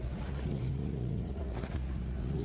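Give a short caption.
Speedboat engine running close by.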